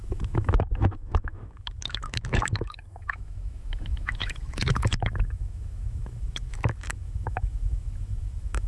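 Muffled underwater sound picked up by a camera in a waterproof housing: a steady low rumble of water moving past, with scattered clicks and knocks, denser in a couple of stretches.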